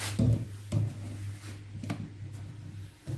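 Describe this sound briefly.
A few short knocks and clicks of a frying pan being handled on a gas stove.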